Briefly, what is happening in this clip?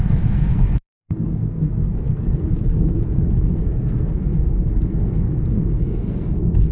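Steady low rumble of a car driving on a paved road, heard from inside the cabin, with road and wind noise.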